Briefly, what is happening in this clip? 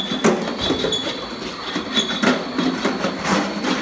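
Objects being scraped and rattled against the inside of a large brass pot by hand: a dense, continuous metallic grinding full of clinks and knocks.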